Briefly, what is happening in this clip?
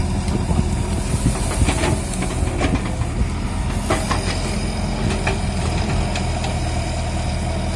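Diesel engine of a JCB tracked excavator running steadily while it digs, with a few sharp knocks scattered through.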